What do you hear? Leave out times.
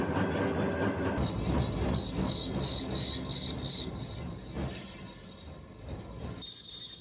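Metalworking tool noise on steel plate, in several short takes.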